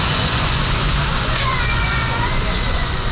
In the fishing port of Docklands, Ferry whistle